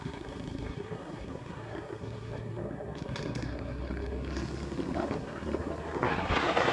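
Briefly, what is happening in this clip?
Motorcycle engine running steadily while riding.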